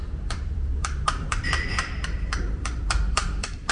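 A string of sharp little clicks, about a dozen at an uneven pace of roughly three a second, from a small blue plastic object worked in a toddler's hands.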